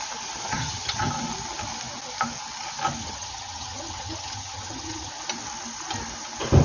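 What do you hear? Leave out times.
Bitter gourd slices deep-frying in hot oil, a steady sizzle.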